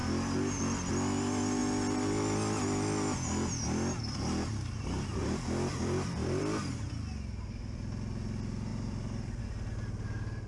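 Utility ATV engine running. It holds a steady pitch at first, then revs up and down several times, then settles to a lower, steadier note.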